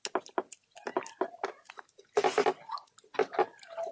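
Chewing and biting of chicken biryani eaten by hand: a faint, irregular run of small wet clicks and crunches, with a louder burst about two and a half seconds in.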